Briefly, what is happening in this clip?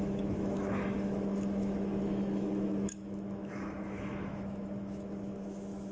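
A steel rod scraping and clicking against a steam globe valve's cast disc and flange.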